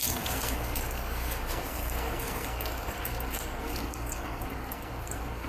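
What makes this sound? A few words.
water tap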